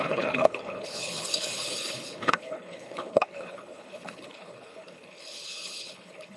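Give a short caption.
Scuba diver breathing through a regulator underwater.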